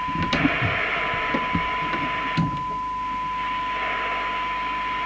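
Uniden Uniace 100 FM CB radio's speaker giving a steady 1 kHz test tone from a signal generator, under a layer of receiver hiss, as the set is aligned for receive with the generator turned down low. Two sharp clicks come about half a second in and at about two and a half seconds.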